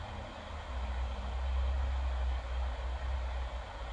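Low steady rumble with a faint hiss behind it, growing louder about a second in; background room noise with no distinct event.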